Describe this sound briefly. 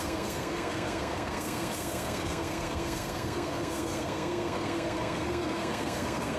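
Freight train tank cars rolling past at speed: a loud, steady rumble of steel wheels on rail with repeated clickety-clack from the wheels crossing rail joints.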